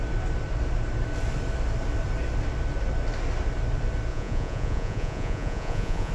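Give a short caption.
Sangi Railway 101-series electric train car KuMoHa 106 running at a steady pace, heard from on board. A continuous low rumble of wheels on the rails carries a steady hum.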